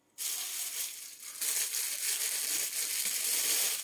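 Packaging crinkling and rustling loudly as it is handled, starting about half a second in.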